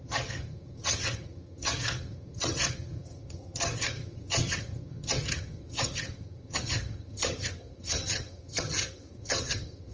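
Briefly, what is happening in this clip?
Kitchen knife slicing turmeric leaves on a plastic cutting board.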